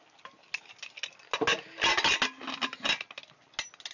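Metal cooking pots and utensils clattering and clinking in a run of quick knocks, the loudest clatter around the middle.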